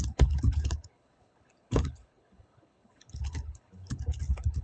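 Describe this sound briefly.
Computer keyboard typing in quick runs of keystrokes.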